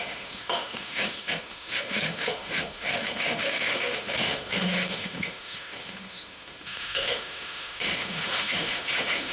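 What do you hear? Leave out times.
Pork-loin butterfly steaks sizzling and crackling on the grate of a charcoal kettle grill directly over the embers.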